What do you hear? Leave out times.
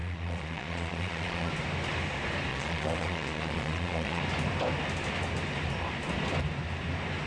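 Steady rumble of a moving passenger train heard from inside the carriage, wheels running on the rails with occasional faint clicks.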